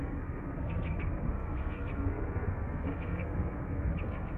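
Small birds chirping: short, high chirps in groups of two or three, repeated about every second, over a steady rush of wind and bay waves.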